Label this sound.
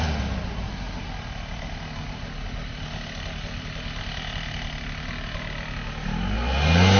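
leaf blower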